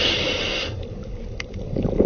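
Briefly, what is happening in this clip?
Scuba diver breathing through a regulator, heard underwater.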